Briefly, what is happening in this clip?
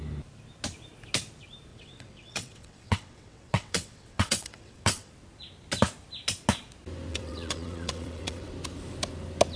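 A blade chopping.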